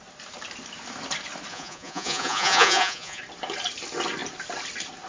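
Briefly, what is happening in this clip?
A tanned deer hide being swished and sloshed by hand in a bucket of water, with irregular splashes and trickling, as the excess tanning oil is rinsed out.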